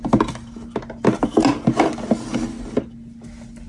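Cardboard box packaging and booster packs being handled: a flurry of light clicks, taps and scrapes in two bursts, the busier one starting about a second in.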